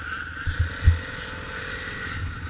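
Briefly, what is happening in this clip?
Kawasaki motocross bike's engine running steadily at low speed and idle, heard from a camera mounted on the bike.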